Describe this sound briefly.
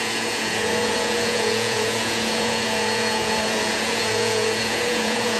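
Bissell PowerForce Helix 1700 bagless upright vacuum with its 8-amp motor running steadily, giving an even whine over the rush of airflow as it is pushed back and forth across the floor.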